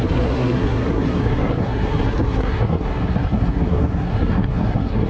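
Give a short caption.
A motorboat engine runs steadily under way, its pitch shifting now and then as the speed changes. Wind buffets the microphone and water rushes past the hull.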